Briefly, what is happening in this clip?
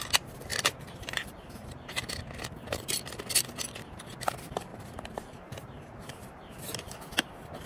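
Small pocket pochade box being handled: scattered light clicks, taps and scrapes as its panel holder and clamp knob are adjusted and the parts moved.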